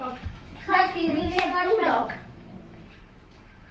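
A child's voice for about a second and a half, with one short sharp click partway through. Quieter room sound fills the rest.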